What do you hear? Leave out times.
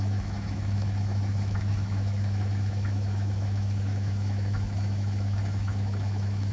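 Aquarium pump's steady low hum, with faint trickling water from the tank's filtration.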